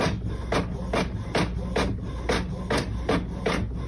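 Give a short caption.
Printer running.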